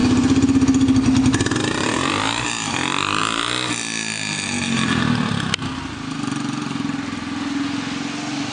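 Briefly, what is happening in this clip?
Yamaha TTR-125 dirt bike's single-cylinder four-stroke engine running through a custom spark arrestor exhaust tip.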